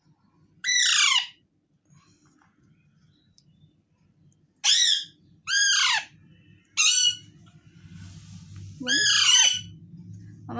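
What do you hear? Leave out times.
Young Alexandrine parakeet squawking: five short, loud calls, each falling in pitch.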